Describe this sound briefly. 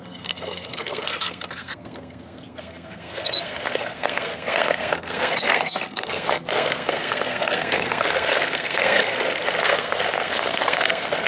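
Tonka toy bulldozer pushed through sand, its blade and tracks scraping and crunching the sand in a steady gritty rasp.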